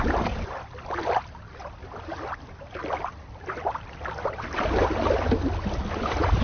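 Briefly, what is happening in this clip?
Shallow river water lapping and sloshing at a rocky shore, with wind rumbling on the microphone.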